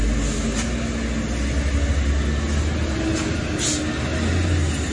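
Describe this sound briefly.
Heavy diesel truck engines running close by, a deep steady rumble whose engine note rises and falls as the trucks idle and move off.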